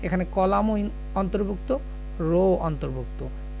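A person speaking in short phrases over a steady low electrical mains hum in the recording.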